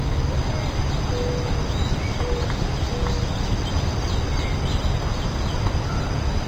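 Evening woodland ambience: a steady chorus of insects, crickets among them, over a low rumble, with a few faint short bird calls.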